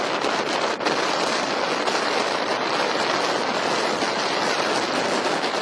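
Steady sea surf and wind noise, with wind rushing over the microphone.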